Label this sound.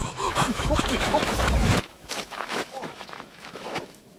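footsteps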